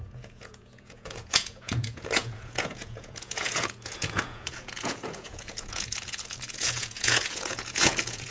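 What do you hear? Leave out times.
A trading-card hobby box being opened and emptied by hand: crinkling and tearing of its wrapper and packaging, with bursts of sharp crackles and paper-and-card rustling.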